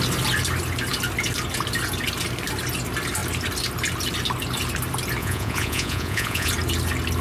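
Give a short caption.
Water from a pump-fed bird bath fountain trickling and dripping steadily into its basin, a constant patter of fine drips over a low steady hum.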